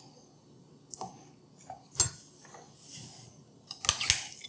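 Metal measuring cup and spoon tapping and scraping against a ceramic bowl as sour cream is knocked out. A few light clicks come first, then a run of clinks about four seconds in. It ends in a loud knock near the end, after which the metal cup rings.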